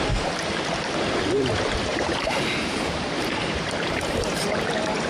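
Wading through a shallow river: water swishing and splashing around legs in waders, over the steady rush of the stream.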